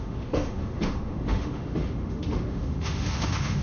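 Off-mic footsteps and rummaging: a few light knocks about half a second apart, then a rustle about three seconds in.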